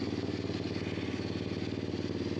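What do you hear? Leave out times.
Kawasaki KLX230SM's air-cooled single-cylinder four-stroke engine running through a newly fitted Norifumi Trex SS aftermarket exhaust shortly after a cold start.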